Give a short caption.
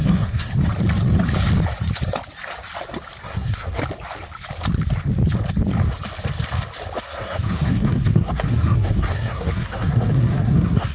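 Legs wading through knee-deep water.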